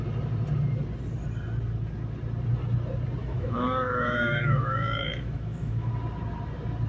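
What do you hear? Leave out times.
Semi-truck's diesel engine running at low speed while rolling slowly, heard from inside the cab as a steady low hum.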